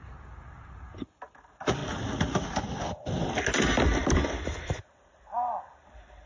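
Skateboard wheels rolling over wooden pallet planks with a clatter of knocks at the board gaps, then a run of loud slaps and clacks about three and a half seconds in as the board kicks out from under the skater and lands upside down on the deck while he lands on his feet.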